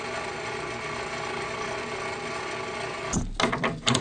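Small metal lathe's motor and spindle running steadily, a whine made of several even tones. About three seconds in the running stops abruptly and gives way to loud knocks and handling clatter close to the mic.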